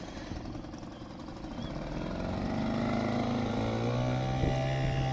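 Parsun 3.6 hp two-stroke outboard motor on an inflatable dinghy, running slowly and then opening up as the dinghy gets under way. From about two seconds in its pitch and loudness rise for a couple of seconds, then it holds steady at higher revs.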